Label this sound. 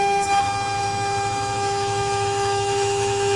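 CNC router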